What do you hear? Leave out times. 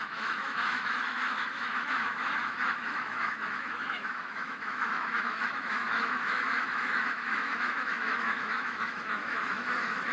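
A large flock of domestic ducks, mostly white Pekins, quacking continuously, many birds calling over one another in a dense, unbroken chorus.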